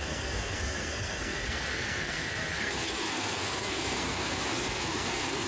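Steady rushing hiss of water spilling over a small stone-and-concrete weir. About halfway through, the hiss turns abruptly brighter and a little louder.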